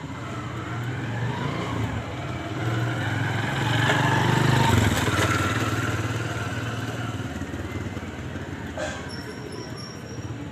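A motorcycle passing close by, its engine growing louder to a peak about halfway through, then fading away.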